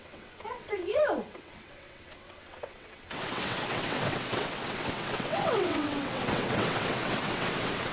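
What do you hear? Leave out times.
A baby vocalising: short babbling squeals that rise and fall in pitch.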